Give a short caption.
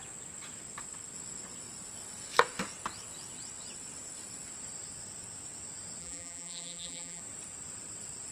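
Insects chirring as a steady high drone.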